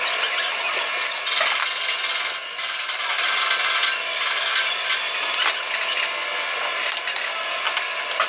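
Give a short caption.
Metal-shop work noise, sped up by time-lapse: welding and grinding on stainless-steel table frames come through as a steady high-pitched hiss with many sharp clicks.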